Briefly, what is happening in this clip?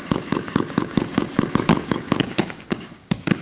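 A 500-gram consumer fireworks cake, the 40-shot Cluster Bomb, firing its shots.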